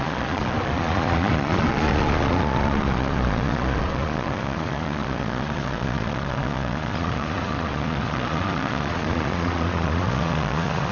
Soundscapes > Urban
Splott - Ambience Busy Traffic Voices Footsteps Birds Bikes - Splott Road
splott, fieldrecording